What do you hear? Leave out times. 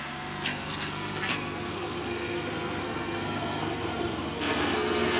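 JCB 3TS-8T compact track loader's 74-horsepower diesel engine working hard as its FAE forestry mulcher head shreds brush: a steady drone of engine and spinning rotor, broken by many sharp cracks of wood hitting the teeth.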